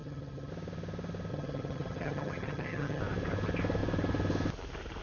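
Helicopter running, a rapid even rotor chop over a steady engine hum, growing louder and then dropping away suddenly near the end.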